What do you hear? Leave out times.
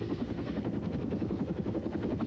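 Sikorsky HRS (H-19) helicopter in flight: a steady, rapid chop of the rotor blades over the running engine.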